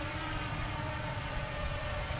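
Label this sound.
drone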